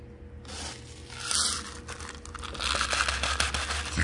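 Coarse succulent potting grit being handled in a plastic scoop. There is a brief rustle about one and a half seconds in, then from about three seconds a run of small crackling clicks as the grains shift and rattle in the scoop.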